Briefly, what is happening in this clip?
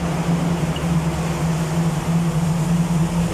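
Water from a hose pouring through a floor drain grating into a sump pit as it is filled.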